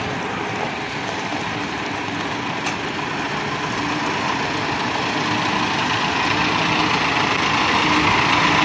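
Diesel engine of a Foton Auman GTL semi tractor running as the loaded truck pulls slowly out, a steady hum that grows gradually louder as it comes closer.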